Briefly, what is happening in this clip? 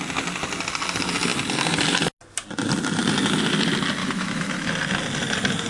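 Model J50 tank engine's small electric motor and wheels running on the track, a steady mechanical whirr and rattle that swells and fades. The sound cuts out abruptly several times.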